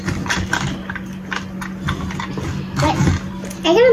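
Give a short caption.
A string of small, sharp clicks and taps from things being handled on a table, over a steady low hum.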